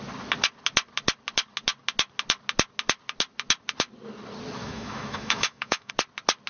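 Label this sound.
forging hammer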